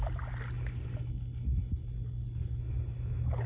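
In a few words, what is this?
boat motor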